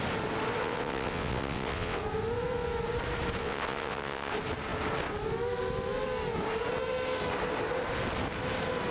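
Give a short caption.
Lumenier QAV250 racing quadcopter's four brushless motors and 5-inch props whining, heard from its onboard camera, the pitch rising and dipping with throttle and splitting into several separate tones when the quad turns. Wind rushes over the microphone underneath.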